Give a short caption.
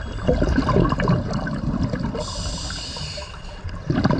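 Scuba regulator breathing heard underwater.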